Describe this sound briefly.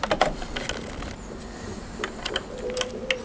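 Irregular small metallic clicks and taps of a screwdriver working the battery terminal screws in a motorcycle's battery box.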